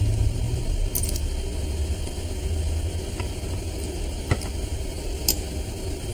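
A miniature ceramic spoon clicking lightly a few times against a tiny ceramic cup while stirring and handling it, over a steady low hum and hiss.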